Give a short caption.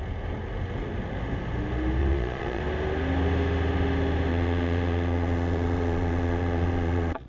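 Air Tractor AT-502XP crop-duster's turboprop engine droning steadily as the plane flies away after a low pass.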